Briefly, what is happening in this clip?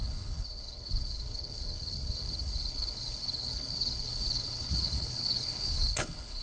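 Steady pulsing chirr of crickets and other insects.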